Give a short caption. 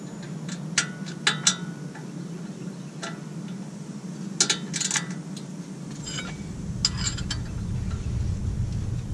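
Scattered metallic clicks, clinks and knocks of hand tools and parts at a car's front brake caliper and wheel hub.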